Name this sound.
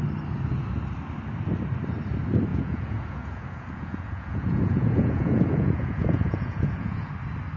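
birds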